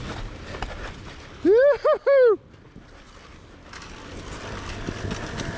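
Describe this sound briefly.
KTM EXC enduro dirt bike engine running as it is ridden along a rough trail, its revs rising and falling with the throttle.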